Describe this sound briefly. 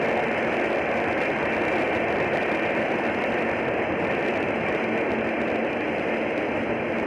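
Passenger train running through a railway tunnel: a loud, steady, unbroken rushing noise of wheels on the rails and air, with no clear clickety-clack rhythm.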